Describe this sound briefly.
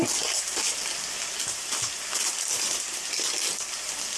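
Plastic bread bag crinkling in short, irregular rustles as a loaf of sliced toast bread is pulled out of it.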